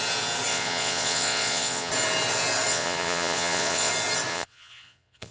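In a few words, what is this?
table saw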